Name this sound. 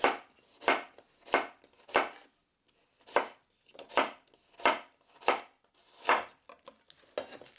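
knife chopping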